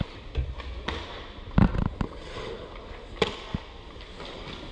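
Ice hockey sticks and pucks at practice: a series of sharp cracks as pucks are shot and strike pads, sticks and boards. The loudest are a cluster about two seconds in and another about three and a half seconds in.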